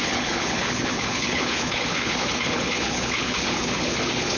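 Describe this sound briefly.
Tractor-driven mechanical corn sheller running steadily: a constant hum under a dense, crackling rattle of ears and kernels being threshed as corn is fed into the hopper.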